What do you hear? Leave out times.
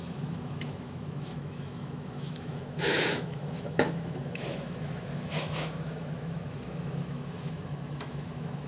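A blue VGA monitor cable's plug scraping and clicking in a desktop computer's port as it is pulled out.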